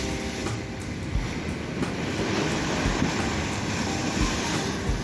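Black Sea waves washing against a seafront embankment: a steady rushing noise with low rumbles.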